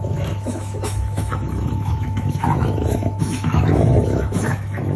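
French bulldogs play-fighting, giving rough, irregular growls, loudest about four seconds in, over a steady low hum.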